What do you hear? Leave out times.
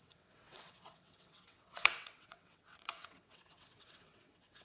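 Acrylic quilting ruler and cotton fabric being shifted and pressed on a cutting mat.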